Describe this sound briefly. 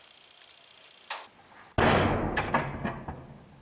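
Stripped solid copper wire dropped into a plastic tub.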